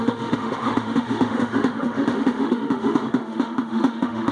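Drums beaten in a fast, steady rhythm, about six strokes a second.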